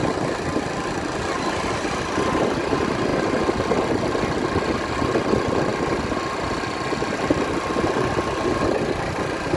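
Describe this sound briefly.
Motorcycle engine running steadily while riding along a road, with wind and road noise.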